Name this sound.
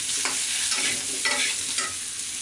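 frying food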